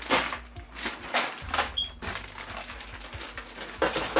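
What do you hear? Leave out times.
Irregular rustling and clicking from new LED backlight strips being handled.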